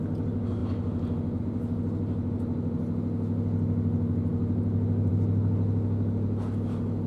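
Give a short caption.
A narrow boat's engine running steadily as the boat moves slowly along the canal.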